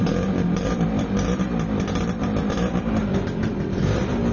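Suzuki X4 motorcycle's single-cylinder four-stroke engine running steadily, its pitch wavering slightly, heard at the exhaust during a sound check of the freshly restored bike.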